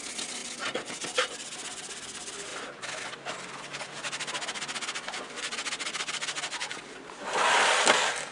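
Plastic jigsaw housing and parts being scrubbed by hand in a tray of soapy water, a quick run of rubbing strokes with small splashes. Near the end comes a louder scraping rush as the plastic tray is moved, then a single sharp knock.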